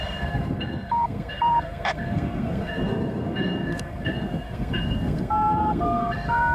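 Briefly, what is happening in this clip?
Low steady rumble of a six-unit lashup of BNSF diesel locomotives, mostly EMD SD70ACe, standing with a coal train. Over it a railroad radio scanner sends short two-tone touch-tone (DTMF) beeps in quick clusters.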